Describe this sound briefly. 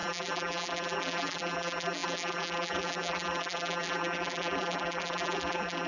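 Waterfall on the Yellowstone River plunging over its rock lip: a loud, steady, unchanging rush of falling water.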